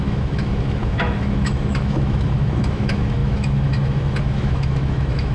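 A steady low machine hum, with light sharp clicks scattered through it every half second or so.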